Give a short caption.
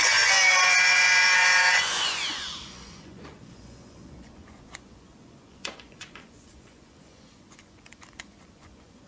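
Handheld rotary tool running at high speed with a steady high whine as it sands a metal figurine.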